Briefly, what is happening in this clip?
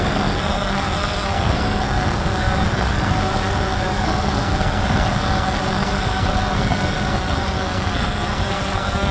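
DJI Phantom 2 quadcopter's electric motors and propellers whining steadily, heard from on board, their several pitches drifting and crossing as the drone manoeuvres.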